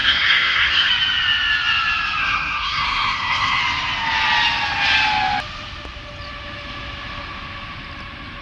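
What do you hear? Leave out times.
Turbofan engines of a Lockheed C-5 Galaxy whining as it passes close by on landing, the whine sliding steadily down in pitch.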